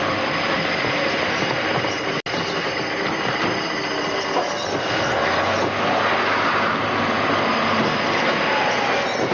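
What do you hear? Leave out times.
Firehouse alarm sounding steadily over the clatter and commotion of firefighters rushing to their gear.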